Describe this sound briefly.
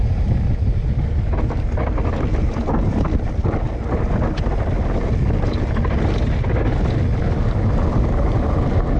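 Wind buffeting the microphone: a steady, loud low rumble that runs without a break.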